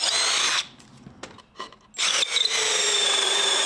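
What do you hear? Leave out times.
Cordless drill boring pilot holes into a pine 2x4 with a twist bit.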